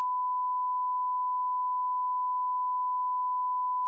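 Steady 1 kHz sine-wave line-up tone, the reference tone that accompanies SMPTE colour bars and is used to set audio levels.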